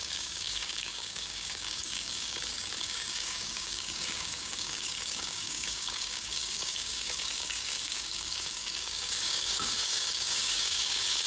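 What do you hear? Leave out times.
Pork belly pieces sizzling in hot oil in a wok.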